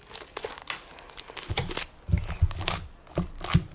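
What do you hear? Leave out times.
Pink cloud slime, made with instant snow, being stretched and squeezed by hand close to the microphone: an irregular run of crackles and sticky tearing pops.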